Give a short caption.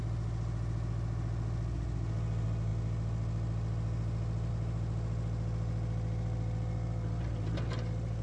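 Komatsu PC60 mini excavator's diesel engine running steadily close by as the machine digs with its bucket.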